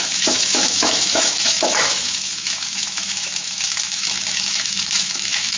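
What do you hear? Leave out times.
Steel spoon scraping and clinking against a kadai as cooked rice is stirred into egg frying in oil, with a steady sizzle underneath.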